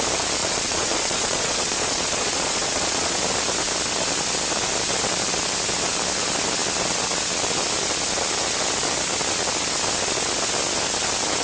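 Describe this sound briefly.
Steady static hiss, unchanging throughout, with no distinct sound standing out.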